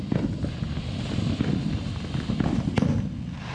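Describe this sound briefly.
TNT Pyromixer ground fountain firework burning: a steady hissing spray of sparks with scattered crackles.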